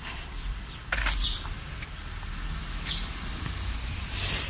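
Mostly quiet outdoor background with faint steady noise, a short sharp clack about a second in, and a soft brief rush near the end.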